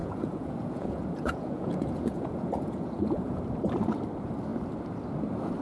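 Sea water lapping with wind on the microphone, a steady rushing background, broken by half a dozen short, sharp chirps and clicks between about one and four seconds in.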